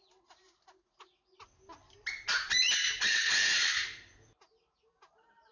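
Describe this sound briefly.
A Chinese francolin (đa đa partridge) crowing.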